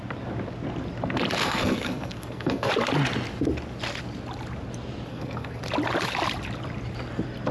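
Water splashing and knocking about a kayak in several short bursts, over a steady low hum.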